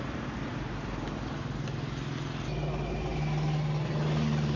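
Road traffic noise, with a motor vehicle's engine hum growing louder from about three seconds in.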